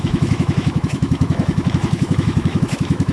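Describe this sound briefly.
Small fishing bangka's engine running steadily, a low, fast-pulsing drone that holds constant throughout.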